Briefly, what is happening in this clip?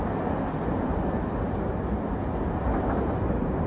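Steady rumbling noise of a train running along the line, with a few faint irregular clicks.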